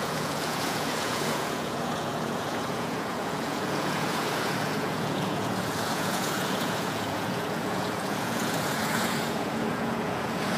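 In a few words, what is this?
waves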